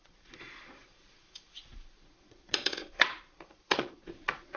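Handling noise at a painting table: a faint rustle, then about five sharp small clicks and knocks in the second half as plastic paint pots and brushes are handled and set down.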